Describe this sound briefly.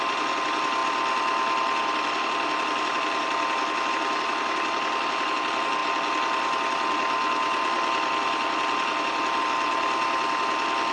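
8mm film projector running: a steady mechanical whirring with a constant high tone through it.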